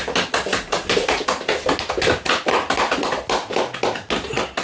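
Hands clapping in quick, uneven claps, about five or six a second, as a welcome.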